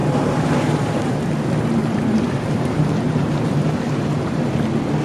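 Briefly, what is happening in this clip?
Sea waves washing against the rocks of a breakwater, with wind buffeting the microphone into a steady low rumble.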